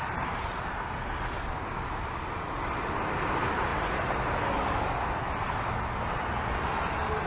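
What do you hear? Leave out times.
Steady multi-lane interstate freeway traffic: a continuous rush of tyre and engine noise from cars passing below.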